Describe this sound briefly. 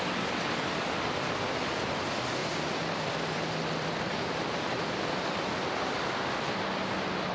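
Steady rush of wind noise over the microphone of a moving motorbike, with the motorbike's engine faintly audible beneath it, its pitch drifting up and down a little.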